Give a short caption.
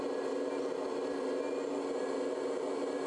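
Hydraulic pump of an RC model Liebherr R 970 SME excavator running with a steady, even hum while the excavator works its sorting grab to clamp a fire extinguisher of around 5 kilograms.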